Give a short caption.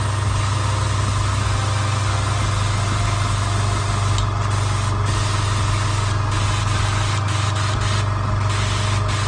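Airbrush hissing steadily as compressed air blows through it with the trigger held down.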